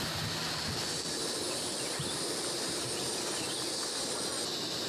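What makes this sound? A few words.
wind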